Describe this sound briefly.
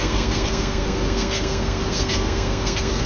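Thick black felt-tip marker drawing many short, quick strokes on sketchbook paper, faint, over a steady low hum.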